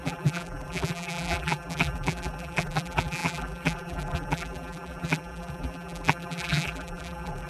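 Irregular sharp clicks and soft rustling as a fly rod and fly line are handled close to the microphone.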